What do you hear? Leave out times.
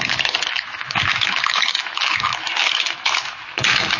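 Clams in their shells clattering and clicking against each other and the pan as a spatula stirs them, over a steady sizzle.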